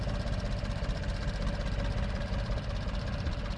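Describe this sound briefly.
1962 Nuffield 3/42 tractor's 2.8-litre three-cylinder diesel engine running steadily under load while pulling a plough through stubble.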